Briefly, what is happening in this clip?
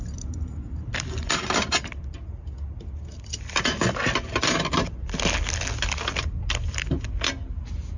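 Metal parts of a Cat-Rap catalytic converter anti-theft kit handled on a glass tabletop: scattered clinks and rattles of the steel bolts, bar and braided cable.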